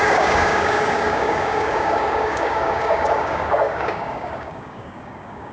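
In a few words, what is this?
train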